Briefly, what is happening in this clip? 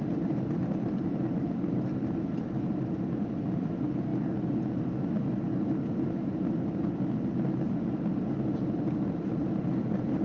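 Steady cabin noise of a Boeing 767-200 in its climb after takeoff: the twin turbofan engines and rushing airflow heard from inside the cabin at a window seat, a deep even rumble with faint steady whining tones above it.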